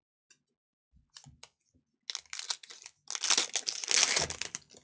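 Foil wrapper of a Panini Donruss basketball card pack crinkling and tearing as it is opened by hand, loudest between about three and four and a half seconds in, after a few light clicks.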